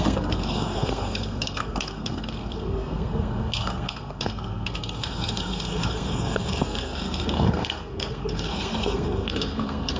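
Aerosol can of metallic spray paint hissing in bursts with short pauses as paint is sprayed, with a few sharp clicks in between.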